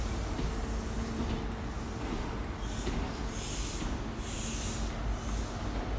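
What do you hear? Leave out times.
A GWR 'Castle' HST set with Class 43 diesel power cars pulls slowly out of the station: a steady diesel rumble and hum.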